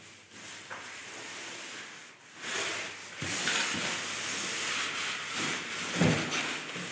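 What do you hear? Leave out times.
Polystyrene packing and plastic wrap rubbing and scraping against a cardboard carton as a flat-screen TV is worked out of its box.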